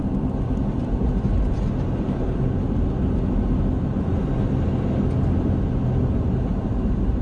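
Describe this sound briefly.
Semi truck's diesel engine and road noise heard from inside the cab while cruising at steady speed: a continuous, even low drone.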